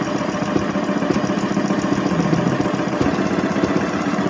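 Janome Memory Craft 6700P computerised sewing machine stitching steadily at speed, a fast even run of needle strokes, during free-motion ruler-foot quilting.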